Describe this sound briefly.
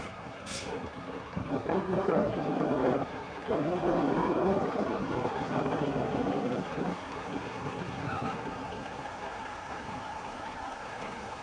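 Peterbilt 379 log truck's Detroit Series 60 diesel idling steadily, with several loud hisses of compressed air from its air brake system.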